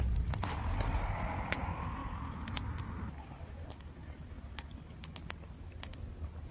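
Small fire of dry twigs crackling, with irregular sharp pops. It drops suddenly to a quieter level about three and a half seconds in, the pops growing sparser.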